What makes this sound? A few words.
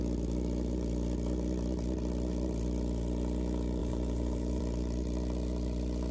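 motorcycle engine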